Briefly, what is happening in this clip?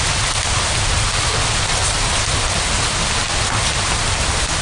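Wood fire crackling in a fireplace.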